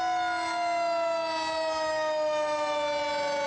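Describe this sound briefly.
Two fire-truck sirens wailing together. One falls slowly in pitch throughout.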